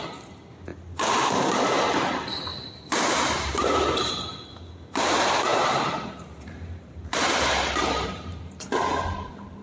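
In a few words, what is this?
badminton racket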